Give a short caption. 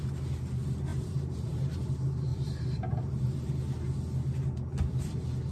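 Cloth in rubber-gloved hands rubbing and wiping across the glass top of an induction hob, with a steady low hum underneath.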